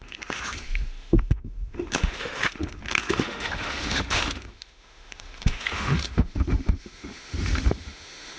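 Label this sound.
surf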